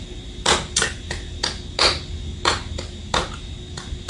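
An even series of sharp taps, about three a second, some louder than others, like a beat being set by hand.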